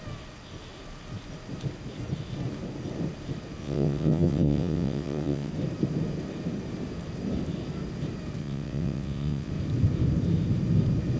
Evening in the interior of Minas Gerais, Brazil.
Mosquitoes and light rain with thunderstorms.
belo-horizonte, brasil, brazil, cachoeiras, countryside, field-recording, minas-gerais, Mosquitoes, nature, rain, rio-acima, rural, tangara, thunderstorm